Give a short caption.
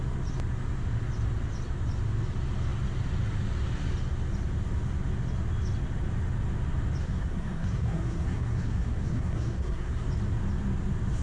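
A car engine idling close by, a steady low rumble.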